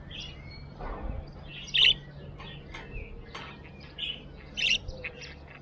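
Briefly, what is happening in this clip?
Budgerigar chirping: many short high chirps at irregular intervals, a number of them much louder than the rest.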